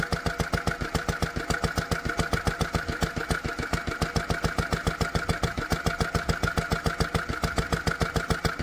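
Lister D single-cylinder stationary petrol engine running steadily with a quick, even beat of firing strokes. It is running on the last of one carburettor-full of petrol.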